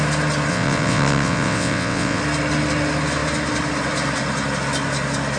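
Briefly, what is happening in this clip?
Tractor diesel engine running at steady working revs, an even drone with no change in pitch.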